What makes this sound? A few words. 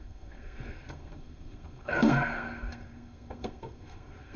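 screwdriver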